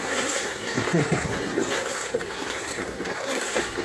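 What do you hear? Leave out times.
Shallow lake water sloshing and lapping, with wind on the microphone; the level swells irregularly.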